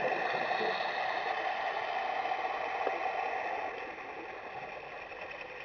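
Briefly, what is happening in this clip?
Scuba diver breathing through a regulator underwater: a short hiss on each breath in.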